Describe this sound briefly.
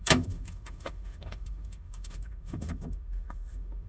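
Irregular sharp clicks and knocks as an old window frame on a Fiat 126 door window is levered with a screwdriver and pulled loose by hand.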